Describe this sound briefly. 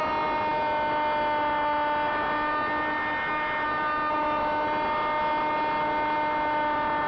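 Electric motor and propeller of a Sonic Modell AR Wing RC flying wing, heard from a camera on board in flight: a loud, steady whine with many overtones, its pitch shifting only slightly.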